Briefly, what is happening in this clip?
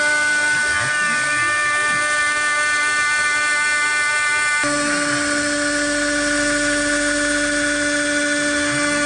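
CNC milling machine spindle running with a steady whine while an end mill cuts the outer profile of a metal plate.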